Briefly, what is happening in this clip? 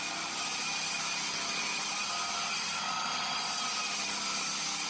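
Lägler Hummel drum floor sander running steadily as it sands a red oak floor: a continuous machine hum with the hiss of abrasive on wood.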